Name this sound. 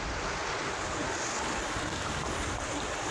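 ambient noise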